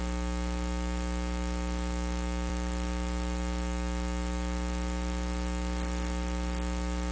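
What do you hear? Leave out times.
Steady electrical mains hum and buzz with many overtones over a constant hiss, unchanging throughout.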